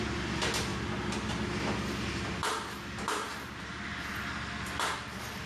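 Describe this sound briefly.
John Deere 212's single-cylinder Kohler engine running steadily, its speed shifting a few times during carburetor adjustment on an engine that will not run unless choked. About eight sharp metallic clicks come at irregular intervals and are the loudest sounds.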